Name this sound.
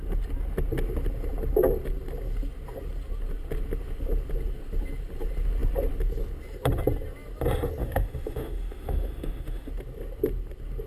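water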